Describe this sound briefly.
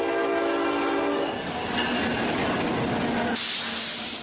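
Diesel locomotive air horns.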